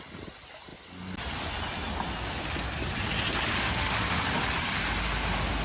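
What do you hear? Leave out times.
Cars driving through a flooded ford: water rushing and splashing up around the tyres, with a low engine and water rumble beneath.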